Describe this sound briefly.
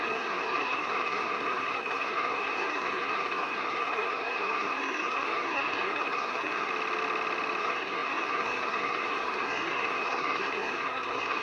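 A steady, unchanging mechanical hum and whine with several fixed tones over a hiss.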